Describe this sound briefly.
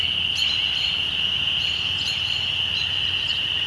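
A dense chorus of spring peepers forms a continuous high-pitched ringing, with many short bird chirps scattered over it.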